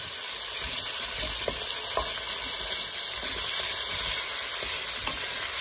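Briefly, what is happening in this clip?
Diced potatoes, carrots and onion sizzling in olive oil in a stainless steel pot while being stirred with a wooden spoon, a steady hiss with a few sharp knocks of the spoon against the pot.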